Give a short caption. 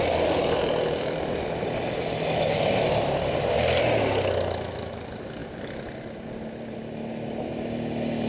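Quad bike (ATV) engines passing one after another on a gravel road, each growing louder as it comes close and fading away.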